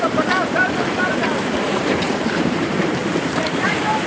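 Steady rushing of a mudflow, muddy floodwater pouring through the street, with faint distant shouting voices over it.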